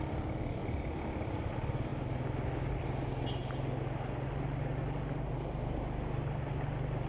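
Small motorcycle (scooter) engine running steadily while the bike wades through deep floodwater, with a steady rush of water splashing and spraying off the front.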